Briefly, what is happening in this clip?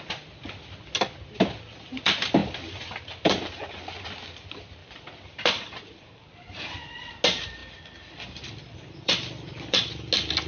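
Blade strokes hacking into a banana tree trunk.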